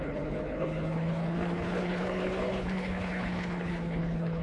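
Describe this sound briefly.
Porsche 996 GT3 Cup race car's flat-six engine, heard loud from inside the cockpit at racing speed. Its pitch climbs under throttle and drops at each gear change or lift for braking, several times over.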